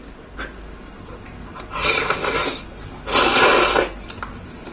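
A person slurping ramyeon noodles and broth from a bowl: two long, noisy slurps about one and a half and three seconds in, the second the louder. A short low sound follows near the end.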